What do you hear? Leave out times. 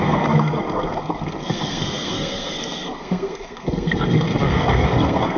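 Scuba breathing heard underwater through a regulator: two long rushes of exhaled bubbles, with a steady hiss of an inhaled breath between them.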